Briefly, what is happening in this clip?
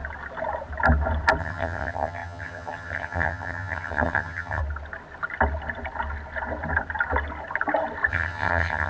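Choppy lake water sloshing and splashing against the hull of a small wooden rowboat under way, with wind rumbling on the microphone.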